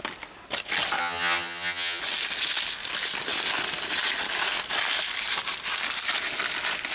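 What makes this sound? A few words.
plastic bag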